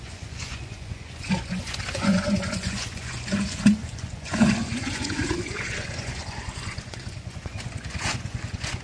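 Water being poured from a bucket into the open suction pipe of a pumping set, gurgling with bubbly blips and a rising pitch as the pipe takes it in: priming the pump. A low steady rumble runs underneath.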